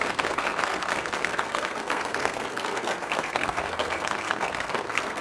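Audience applauding: dense clapping that breaks out at once and holds steady.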